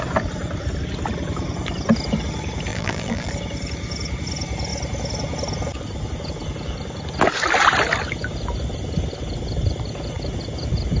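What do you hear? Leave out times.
Night chorus of insects and frogs over a flooded rice paddy, steady with fast high-pitched pulsing. A few sharp knocks and splashes of water break in.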